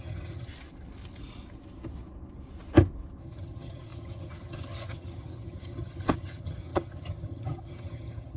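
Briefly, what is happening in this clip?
Steady low hum inside a car cabin.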